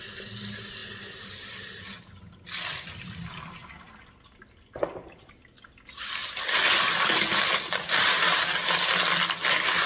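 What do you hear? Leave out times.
Tap water running over freshly polished agates and ceramic tumbling media as they are rinsed, with the stones clinking in the stream.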